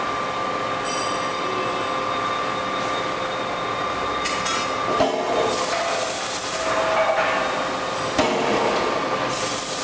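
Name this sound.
forging hammer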